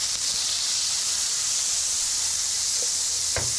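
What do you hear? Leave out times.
Butter and olive oil in a hot non-stick frying pan.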